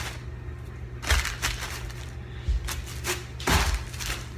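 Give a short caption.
Bare feet stamping on empty plastic water bottles on a tile floor.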